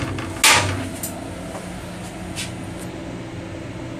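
Plastic toilet seat lowered onto the bowl, landing with one sharp clack less than a second in, with a few faint clicks around it. A steady hum from the railcar's ventilation and running gear lies underneath.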